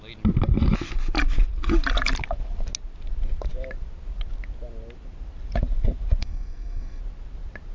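Water splashing as a bass held by the lip and the camera are plunged under the pond surface, then the muffled sound of the camera underwater: a steady low rumble with scattered clicks as the fish is released.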